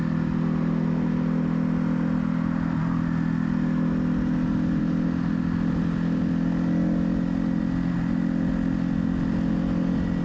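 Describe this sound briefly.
Ducati Hypermotard 950 SP's 937 cc L-twin engine running at a steady pitch, the motorcycle holding a fairly constant speed.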